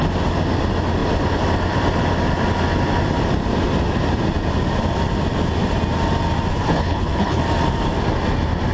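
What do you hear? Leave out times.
BMW K1200R inline-four motorcycle riding at a steady cruise, its engine whine rising and falling slowly with speed under a loud, steady rush of wind and road noise.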